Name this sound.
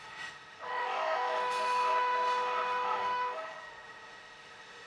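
train horn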